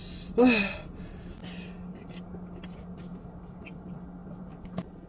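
A man's short vocal cry falling in pitch, about half a second in, a pained reaction to the heat of spicy Buldak fire noodles. After it comes a steady low hum with faint small noises, and one sharp click near the end.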